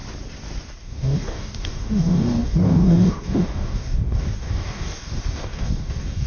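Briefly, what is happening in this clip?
Wind rushing over the microphone of a skier's action camera on a fast descent.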